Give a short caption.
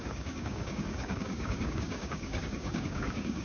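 Steam-hauled passenger train behind LMS Black 5 locomotive 44806 running along the line, heard from aboard: a steady rumble and clatter of the carriage wheels on the rails.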